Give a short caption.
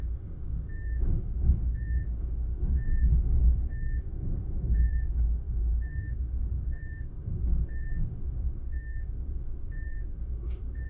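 Inside the driver's cab of a Vario low-floor tram running slowly.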